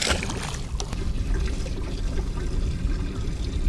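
A splash a fraction of a second in as a released fish goes back into the water, then a steady low rumble with water sounds.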